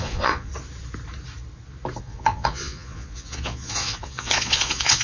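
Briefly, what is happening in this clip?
A few light clicks.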